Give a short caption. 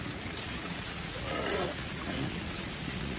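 Steady rain, with muddy runoff rushing down a rock-lined drainage ditch.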